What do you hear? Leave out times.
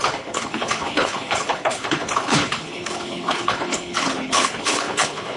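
Hand ratchet clicking in runs as it backs out the bolts of a convertible top's rain rail.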